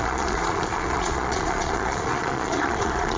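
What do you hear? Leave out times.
Crowd applauding: many hands clapping steadily.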